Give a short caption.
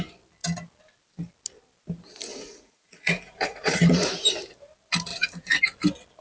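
Intermittent handling noises: light clicks and scrapes as a bent sheet-metal sleeve is worked onto a corrugated exhaust flex pipe.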